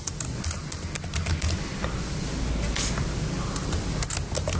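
Computer keyboard typing: quick runs of keystrokes, with a pause and a single keystroke between them.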